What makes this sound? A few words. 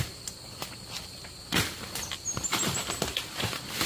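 machete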